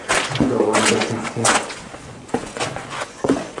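Footsteps crunching through snow and over scattered boards, about one step a second.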